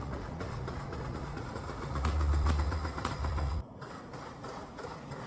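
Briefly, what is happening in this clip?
Handheld cordless vacuum cleaner switched on.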